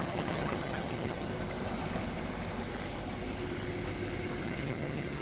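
Heavy truck driving slowly past close by on snow and ice, its engine running steadily under a dense rush of noise.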